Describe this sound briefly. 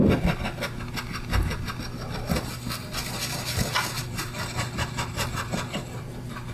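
Small bristle brush scrubbing a watch movement's steel main plate and brass wheels, a rapid scratchy rubbing of bristles on metal. It comes in quick strokes.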